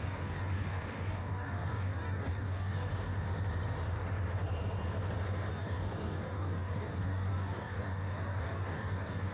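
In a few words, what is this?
diesel locomotive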